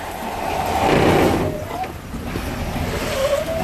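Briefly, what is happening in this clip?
Brown hens calling.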